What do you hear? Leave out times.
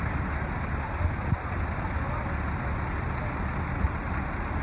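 Truck-mounted crane's engine running steadily while it holds a tree aloft on its hook, with a few brief low thumps.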